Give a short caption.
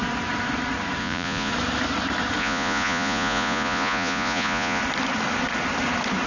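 Steady drone of construction-site machinery with a faint steady whine.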